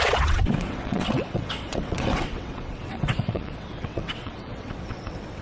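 A released bass splashing into the lake right at the start, followed by a few smaller splashes and knocks over the next couple of seconds, then quiet with a few faint ticks.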